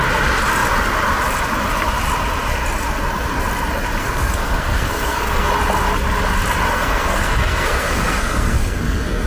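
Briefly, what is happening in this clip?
Street traffic: vehicles going by one after another over a steady low rumble, several passes swelling and fading.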